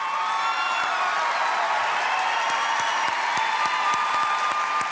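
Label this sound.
audience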